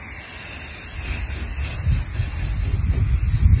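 Aerosol spray paint can spraying camouflage paint onto sheet metal: a steady hiss, with a low rumble underneath.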